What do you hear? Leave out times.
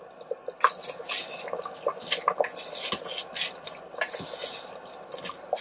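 Chunks of potato and carrot being scraped with a wooden spoon from a plastic basket into a pot of hot gravy, clattering and plopping into the liquid several times, over steady small popping from the thick gravy simmering.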